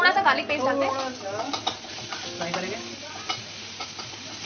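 Chopped onions sizzling in hot oil in a wok, stirred and scraped with a metal spatula. A person's voice is heard briefly at the start.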